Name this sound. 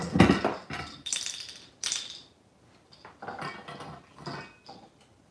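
bowl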